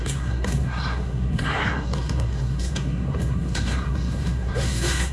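Close-miked eating sounds of soft purple taro cake: small clicks of a spoon at the mouth, chewing and lip smacks, over a steady low hum.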